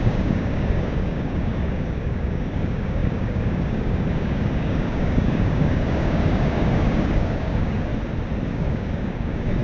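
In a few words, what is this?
wind noise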